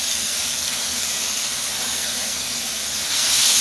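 Chilli, garlic and shallot spice paste sizzling steadily in hot oil in an aluminium wok. The sizzle grows louder near the end as the paste is stirred with a metal spatula.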